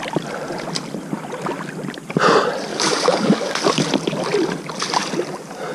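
Shallow river water splashing, with irregular knocks and handling noises and a louder splash about two seconds in, as a small wels catfish just fought in is handled at the water's edge.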